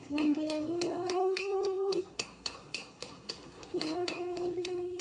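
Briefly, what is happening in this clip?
A perforated metal spatula stirring and scraping cabbage-and-potato sabzi in a metal kadai: many quick clinks and scrapes against the pan. Under it a voice hums a tune in long held notes.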